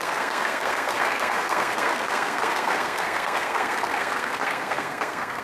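Audience applauding: dense, steady clapping that gradually dies away near the end.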